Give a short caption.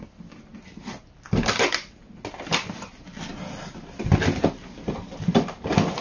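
Paper and packaging rustling and crinkling in irregular bursts as hands rummage through a cardboard parcel.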